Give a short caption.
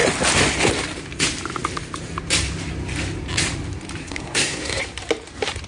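Footsteps crunching through dry leaf litter and brush, with irregular sharp cracks and knocks.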